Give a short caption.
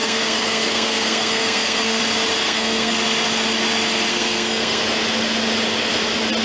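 Hydraulic rock drill on a face-drilling jumbo drilling into a rock face: a loud, steady, dense mechanical din with a steady underlying hum.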